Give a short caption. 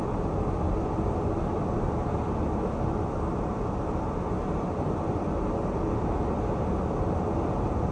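Steady low road noise of a car driving at highway speed: tyre and engine rumble.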